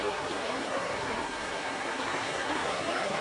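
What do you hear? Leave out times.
Ocean surf breaking on a sandy beach: a steady rushing wash that slowly swells and eases, with some wind.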